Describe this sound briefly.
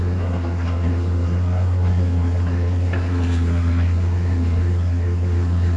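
Caterpillar 320CL excavator's 3306 inline-six diesel running steadily at working speed under load, with a few short knocks over it.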